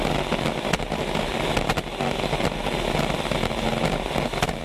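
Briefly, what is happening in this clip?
Vintage racing hydroplane's engine running hard at a steady high speed, heard from aboard the boat, mixed with loud wind and water rush from the hull skimming the lake. The note holds steady.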